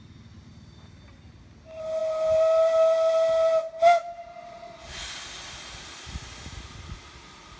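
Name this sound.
steam locomotive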